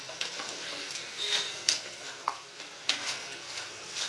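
A ladle stirring chicken in thick masala gravy in a large aluminium pot, with irregular scrapes and knocks against the pot over a low frying sizzle: the chicken is being sautéed in the gravy.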